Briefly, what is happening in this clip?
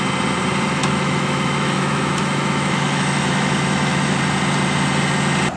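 Doosan tracked excavator's diesel engine running steadily.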